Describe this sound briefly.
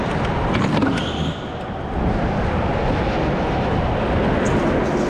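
Onboard noise of a go-kart driving at speed through the corners of an indoor track.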